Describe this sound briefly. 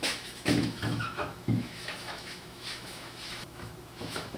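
Tableware and other items being set down and shifted on a wooden table: a string of light knocks and rubs.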